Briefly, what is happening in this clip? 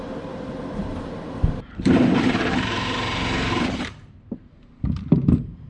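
Power drill boring into the wall near the ceiling, run in several loud stop-start bursts.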